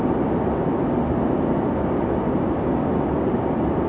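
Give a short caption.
Airliner cabin noise from jet engines and airflow: a steady, deep, even rumble that does not change.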